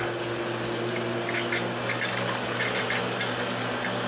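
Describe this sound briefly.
Swiftech H220 liquid cooler's pump running with a steady hum just after first power-on, with water moving through the loop and faint scattered bubbling ticks: air still working its way out of the newly started loop.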